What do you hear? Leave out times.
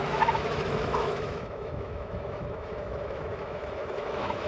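A car driving on an open test track: a steady hum with road and outdoor noise.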